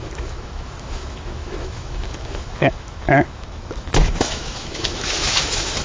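Two short calls, then the single sharp crack of a bow being shot at a whitetail buck, followed by a second of rustling as the deer runs off through dry leaves.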